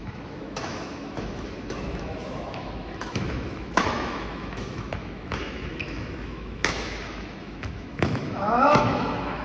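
Badminton rackets striking a shuttlecock in a large sports hall during a rally, a series of sharp cracks one to three times a second, with players' footfalls. A voice calls out briefly near the end.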